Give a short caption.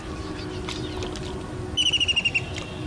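A bird calling in short, fast trills of about ten sharp high notes each, four trills.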